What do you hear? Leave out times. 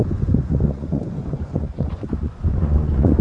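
Wind rumbling on the microphone in uneven gusts, over small waves at a sandy shoreline.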